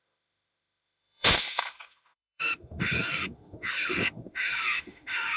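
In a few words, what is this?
rifle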